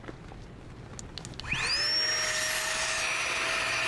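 A Flextail Tiny Pump 2X mini electric air pump switching on after a few light clicks. Its motor spins up in a fraction of a second to a steady high whine with rushing air as it inflates a vinyl beach ball.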